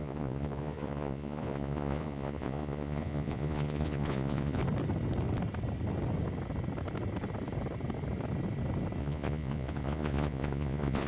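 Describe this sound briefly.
Heavy wind buffeting on the microphone from riding a moving motorcycle, over road and engine noise.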